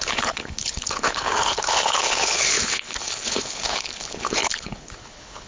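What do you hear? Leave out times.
Biting and chewing fried cheese balls: many separate crunches of the fried crust, mixed with softer chewing of the cheese filling and sauce.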